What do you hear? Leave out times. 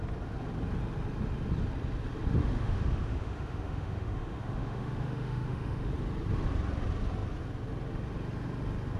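Car driving.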